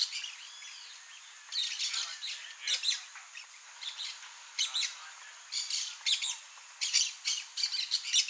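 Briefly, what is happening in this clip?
Blaze-winged parakeets calling.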